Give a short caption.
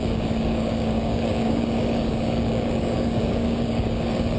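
Onboard sound of a Spacewalker model plane in flight: the motor and propeller drone at one steady pitch under a loud rush of wind over the camera.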